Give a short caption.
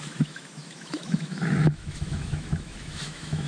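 A hooked bass splashing and thrashing at the surface beside a boat and being swung up out of the water.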